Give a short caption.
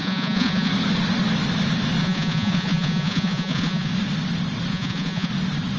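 A Falcon 9 rocket's nine Merlin 1D engines at liftoff.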